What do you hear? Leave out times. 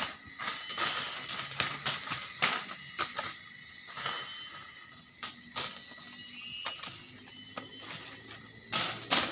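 A steady high-pitched insect drone holds on one note throughout.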